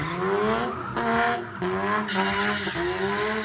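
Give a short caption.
BMW E30 drift car's engine revving hard, rising and falling in pitch again and again, with its rear tyres screeching and skidding on the asphalt as it slides.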